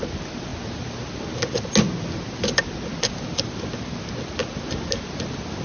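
Lock pick and tension wrench working the pins of a pin-tumbler lock: faint, scattered small metallic clicks, with one much sharper click about two seconds in.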